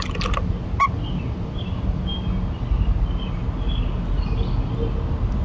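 Newly hatched American robin nestlings begging with a string of short, faint, high peeps. A few rustles and one sharp tap come in the first second.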